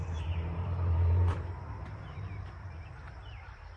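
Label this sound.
engine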